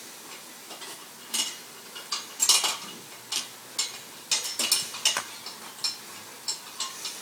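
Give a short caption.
Irregular sharp clinks and knocks of metal hardware on an obstacle-course rig as a person swings hand over hand along its hanging grips and bars.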